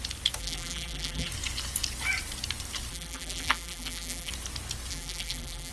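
Breaded mozzarella sticks deep-frying in a small saucepan of hot vegetable oil: a steady crackling sizzle made of many small pops.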